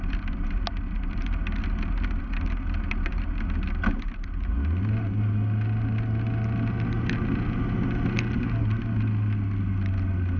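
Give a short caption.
Vehicle engine running at a steady moderate speed, its pitch slowly sinking.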